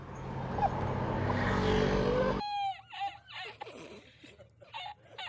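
Motor scooter engine running under way, growing louder, then cut off suddenly about two and a half seconds in. After the cut come a few short, high-pitched voice-like sounds from an inserted meme clip.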